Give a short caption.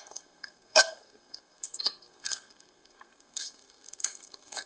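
Close-up eating sounds: a metal spoon and fork clinking and scraping on a plate, in a series of separate clicks, with chewing.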